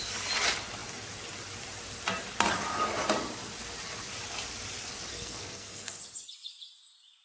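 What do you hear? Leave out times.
Boondi (gram-flour batter drops) deep-frying in hot oil: a steady sizzle full of sharp crackling pops, with a few swishes of a slotted spoon stirring through them. The crackling means the boondi have turned crisp and are ready to be taken out.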